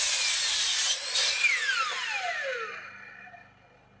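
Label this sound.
miter saw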